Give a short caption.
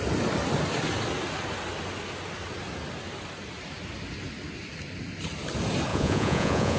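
Gentle surf from a calm sea.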